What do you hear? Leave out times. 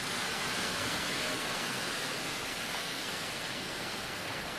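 Waterfall and whitewater rushing over granite boulders, a steady, unbroken rush of falling water.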